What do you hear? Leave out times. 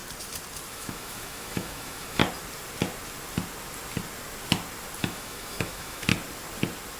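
A metal fork docking a raw pastry base.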